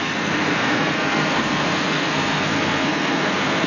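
MAN rotary web offset press running: a loud, steady, even machine din with a low drone underneath.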